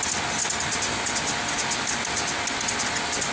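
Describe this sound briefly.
Ruby-throated hummingbirds calling: rapid high-pitched chips and ticks in irregular bunches, over a steady hiss.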